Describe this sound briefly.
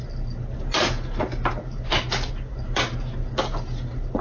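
Thrown playing cards making a series of sharp clicks and slaps as they snap off the hand and strike surfaces.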